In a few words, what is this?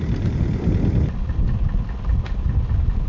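forklift engine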